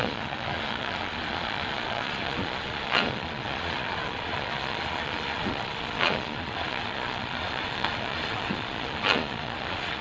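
Machinery engine running steadily, with a short whooshing surge about every three seconds.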